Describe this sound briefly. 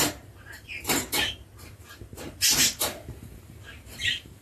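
A budgerigar in its cage making about five short, sharp sounds.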